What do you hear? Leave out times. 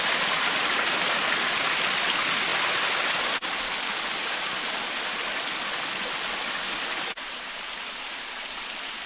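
Small waterfall and its stream splashing and cascading over rock ledges: a steady rush of water whose level changes abruptly several times.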